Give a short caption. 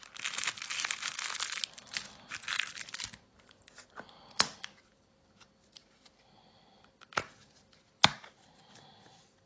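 Thin clear plastic packaging crinkling and tearing as it is handled and pulled apart close to the microphone.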